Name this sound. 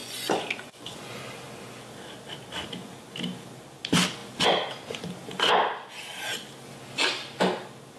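vegetable peeler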